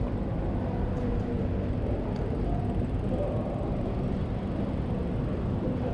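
Steady rumble of traffic on a wet city street, with a faint motor whine that rises and falls about halfway through.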